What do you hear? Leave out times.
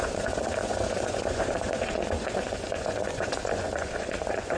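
Soup broth boiling in an aluminium pot of noodles and fish balls, with a steady stream of many small bubbles popping.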